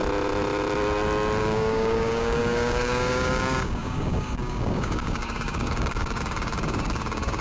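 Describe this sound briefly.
Yamaha F1ZR's two-stroke single-cylinder engine accelerating through the gears, with wind rushing over the microphone.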